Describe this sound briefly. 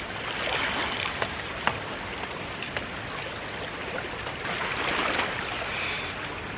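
River water running steadily.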